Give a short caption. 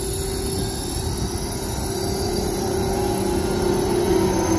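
A KTX-I high-speed train rolling slowly into a station platform as it slows.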